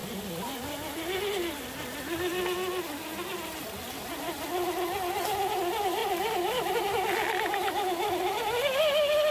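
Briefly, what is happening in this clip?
Electric motor and gearbox of a Traxxas TRX-4 Defender RC crawler whining as it drives.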